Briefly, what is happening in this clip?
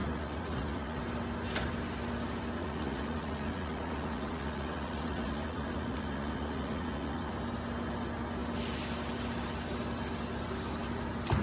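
Richpeace two-beam double-head automatic sewing machine running, a steady mechanical din with a constant hum. A few sharp knocks come through.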